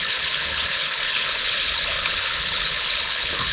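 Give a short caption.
Bacon frying in a pan on a gas stove.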